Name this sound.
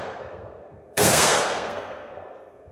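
rifle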